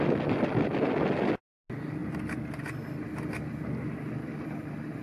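Boat engine running under way, with wind noise on the microphone. After an abrupt cut about a second in, the engine runs quieter as a steady low hum.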